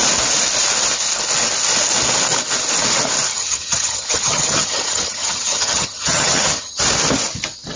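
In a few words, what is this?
rustling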